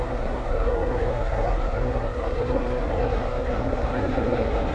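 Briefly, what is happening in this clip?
Electric mountain bike being ridden on a dirt trail: a steady rush of wind and tyre noise, with a faint steady hum underneath.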